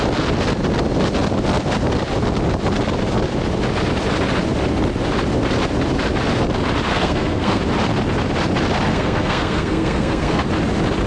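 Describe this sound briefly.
Steady, loud wind rushing over the microphone of a motorcycle riding at highway speed, heaviest in the low range.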